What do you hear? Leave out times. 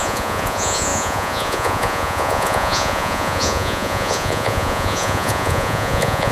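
Irregular sharp taps of a Eurasian blue tit pecking at seed on a wooden feeder tray.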